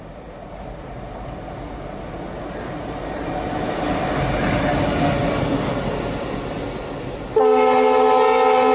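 Indian Railways diesel locomotive approaching and passing at speed, its engine and wheel noise building to a peak about four and a half seconds in. Near the end, a diesel locomotive's horn starts abruptly and sounds as one steady, loud chord of several notes.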